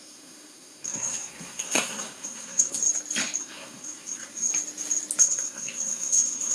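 Two Japanese Terriers play-fighting on a fabric sofa: scuffling and short dog noises in quick irregular bursts, starting about a second in.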